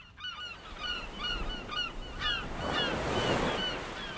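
A flock of birds calling: many short, curved calls, repeated and overlapping, over a rushing surf-like noise that swells about two and a half seconds in.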